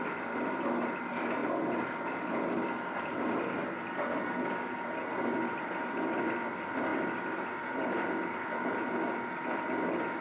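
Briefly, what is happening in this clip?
Belt-driven heavy facing milling machine running.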